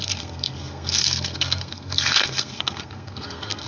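Foil Panini sticker packet being torn open by hand, the wrapper crinkling and ripping. There is a louder rip about a second in and the loudest just past two seconds in.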